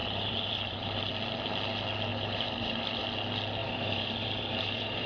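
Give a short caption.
Heavy diesel engines running steadily: a John Deere self-propelled forage harvester chopping a heavy crop, with the silage trucks running alongside. A constant low hum with a high whine above it.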